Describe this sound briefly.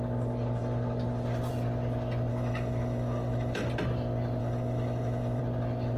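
Measuring cups and glass bowls handled on a kitchen counter over a steady low hum.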